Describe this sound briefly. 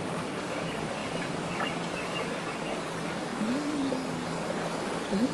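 A small songbird calling in the background.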